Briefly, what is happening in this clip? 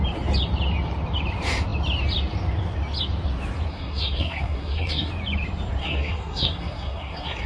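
Birds chirping in the background: many short, falling chirps over a low, steady rumble.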